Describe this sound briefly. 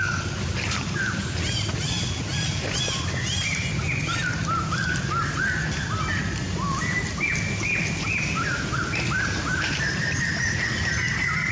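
Wild birds chirping in repeated bursts of short, quick chirps, over a steady low background hum of outdoor ambience.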